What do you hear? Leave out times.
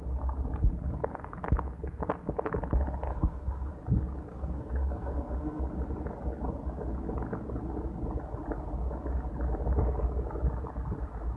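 Heavy rain heard through a wet phone microphone: a muffled, rumbling hiss.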